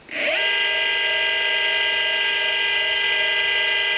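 Golden Motor BLT-650 electric motor spinning up from rest with no load on 15S (57 V) lipo packs: a whine that rises quickly in pitch about a quarter second in, then holds as a steady, loud, many-toned whine at its no-load speed of about 1,510 RPM.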